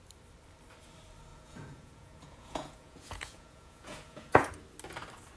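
A few soft clicks and taps of plastic nail-art swatch sticks and a polish brush being handled on a table, the sharpest one a little before the end.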